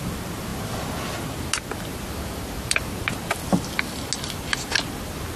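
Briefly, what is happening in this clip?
Sharp little plastic clicks and crackles from a single-serve cup of nabe soup concentrate being peeled open and squeezed out over a metal camping mug.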